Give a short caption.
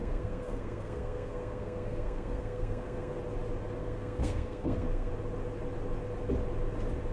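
A steady hum with a constant tone. A few scattered knocks and clunks sound over it.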